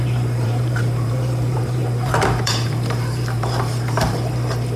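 Wooden spoon stirring and scraping ground beef in an aluminium pot, with a few sharp knocks against the pot about two and a half seconds in and lighter taps later. A steady low hum runs underneath.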